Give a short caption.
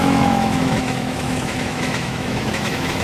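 Long-distance passenger train of stainless-steel coaches running past at close range, wheels clattering over the rail joints.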